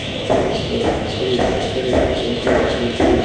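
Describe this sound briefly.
Jump rope skipping on a rubber gym floor.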